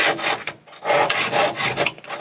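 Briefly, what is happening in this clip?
Wood being sawn, in several long bouts of rapid rasping strokes with short pauses between them.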